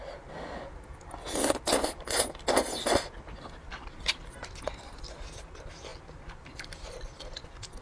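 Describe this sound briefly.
A person eating thick noodles in spicy sauce: repeated slurps with wet chewing and smacking between them.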